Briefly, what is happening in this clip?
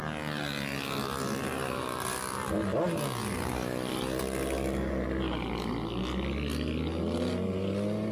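Kawasaki ZX-6R inline-four sport bike engine under way.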